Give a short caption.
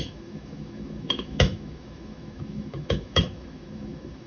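A teaspoon clinking against a glass mason jar as teaspoons of salt are measured and tipped in.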